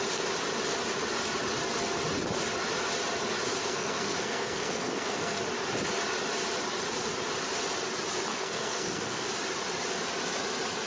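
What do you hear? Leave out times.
A farm machine's engine running steadily, a constant hum under a dense mechanical hiss and clatter that changes little throughout.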